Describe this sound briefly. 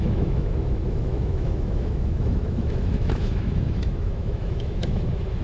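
Steady low rumble of wind buffeting a bike-mounted action camera's microphone while riding, with a few faint clicks.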